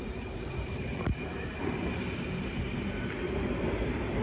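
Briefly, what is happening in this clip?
Alstom Metropolis C830 metro train departing and accelerating into a tunnel.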